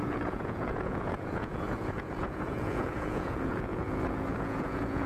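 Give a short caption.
Bajaj Pulsar NS200's single-cylinder engine running through a custom aftermarket exhaust while riding, with wind buffeting the microphone.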